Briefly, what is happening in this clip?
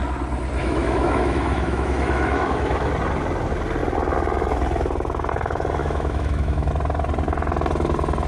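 Spray helicopter flying low.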